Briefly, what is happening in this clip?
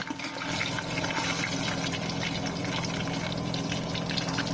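Cashews and whole spices frying in hot oil: a steady sizzle with many small crackles.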